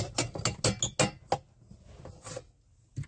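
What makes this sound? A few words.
water dispenser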